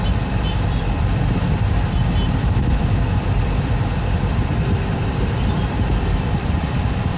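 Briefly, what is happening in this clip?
Steady low rumble of a car moving in slow traffic, heard from inside the cabin, with brief horn toots from other vehicles now and then.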